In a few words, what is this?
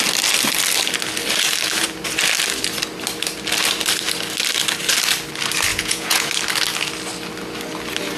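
paper wrapper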